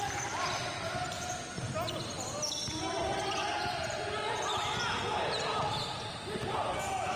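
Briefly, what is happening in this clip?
Basketball dribbling and bouncing on a hardwood gym floor, with indistinct players' voices throughout.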